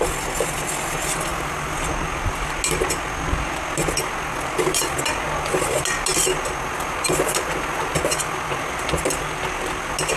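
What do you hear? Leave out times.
Steel spoon clinking and scraping against a stainless steel pot as thick pearl millet porridge is stirred while it cooks. The knocks come irregularly, in quick clusters throughout.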